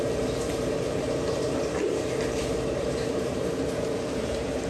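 Steady whirring hum of an air fryer running from a 1000 W pure sine wave power station's inverter, drawing about 880 W, with the station's cooling fan. A single short knock about two seconds in.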